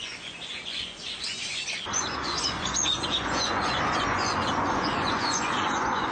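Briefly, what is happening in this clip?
Asian glossy starlings (cucak keling) calling, a dense stream of rapid high chirps and twitters.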